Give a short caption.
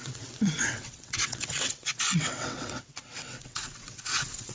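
Fingers scraping and brushing loose sandy earth off a tunnel wall, in short scratchy strokes, with a few short breaths in between.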